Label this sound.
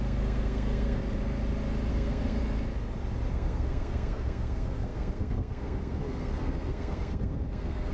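motorcycle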